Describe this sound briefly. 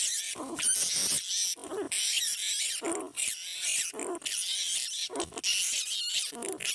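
Large flying foxes (kalong) calling: a dense chorus of harsh screeching and chattering.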